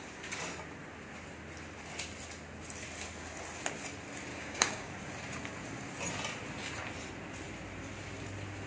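Hand screen printing: paper sheets handled and slid into place, a squeegee pulled across the screen, and short knocks and clicks from the screen frame on the table, the sharpest about four seconds in.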